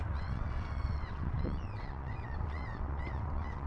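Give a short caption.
A crow calling.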